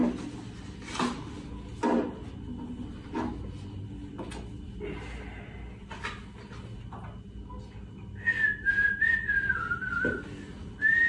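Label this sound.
whistling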